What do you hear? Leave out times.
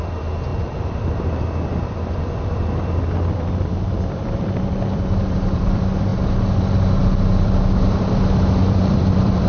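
Cessna Caravan amphibian's Pratt & Whitney PT6A turboprop heard from inside the cockpit, growing steadily louder as power comes up for takeoff.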